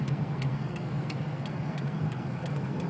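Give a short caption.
Engine and road noise inside a car's cabin while driving on snowy, icy roads.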